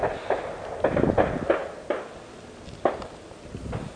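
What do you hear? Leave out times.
Footsteps and scuffs of a hiker climbing steep stairs of wooden railway ties.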